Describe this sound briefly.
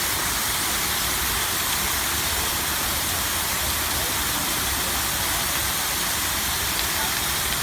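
Fountain water jets spraying and falling back into the pool.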